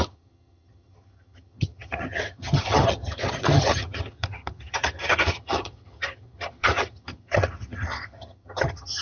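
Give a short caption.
Unpacking.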